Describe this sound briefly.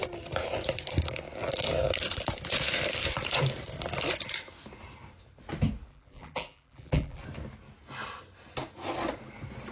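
Plastic wrapping on a box of baseball trading cards being torn and crinkled by hand.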